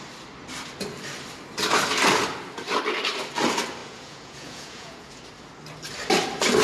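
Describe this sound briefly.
Steel trowel scraping and spreading wet cement mortar over a marble slab and scooping mortar from a bucket: an irregular series of gritty scrapes and short knocks.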